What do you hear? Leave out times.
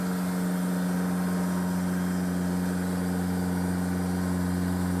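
The 49 hp Yanmar diesel engine of a Cooks AC3649 portable bandsaw mill running steadily.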